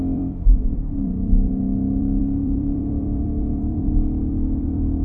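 Ford Mustang GT 5.0 V8 running through a Borla S-Type exhaust while driving. About a second in, the note steps down in pitch with a couple of thumps, then holds a steady, even tone.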